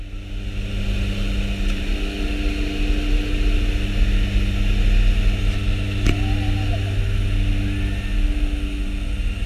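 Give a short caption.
Jump plane's engines and propellers droning steadily, heard from inside the cabin, a constant low hum with a few steady tones over it. A few clicks come early.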